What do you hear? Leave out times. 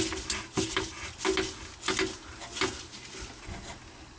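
A screwdriver turning the screw of a hose clamp on a dishwasher drain hose, tightening it onto a garbage disposal inlet.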